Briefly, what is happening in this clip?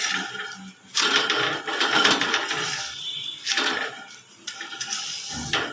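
Metal spatula scraping and knocking on an iron tawa as a roti is pressed and turned, in a string of short, irregular scrapes and clatters.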